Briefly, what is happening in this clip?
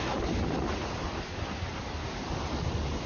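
Ocean surf washing onto the beach, with wind buffeting the microphone.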